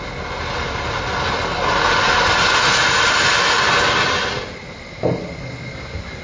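Steam hissing as it is blown out low from the front of a 15-inch-gauge steam locomotive, swelling for a couple of seconds, then dying away. A short sharp knock follows near the end.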